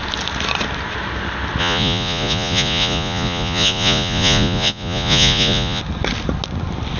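Small wood fire of birch logs and split kindling crackling in a stone fire pit. Scattered sharp pops and knocks run through it, probably from logs being laid on. One sharp pop a little past halfway is the loudest.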